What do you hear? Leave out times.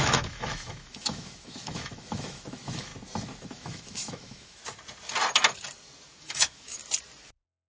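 Lada Kalina steering wheel turned back and forth, with repeated knocks and clicks from the electric power steering column: the sign of the steering fault.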